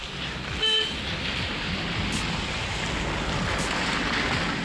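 A vehicle horn gives one short toot about a second in, over a steady low rumble.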